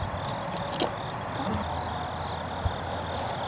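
Field insects, crickets, chirping in a steady high-pitched pulsing rhythm, with a couple of soft knocks.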